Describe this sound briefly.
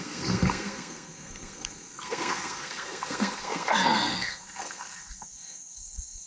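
Shallow river water splashing and sloshing as a man wades and lifts a large flathead catfish out of a jon boat.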